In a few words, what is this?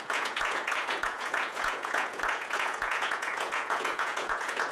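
traffic, applause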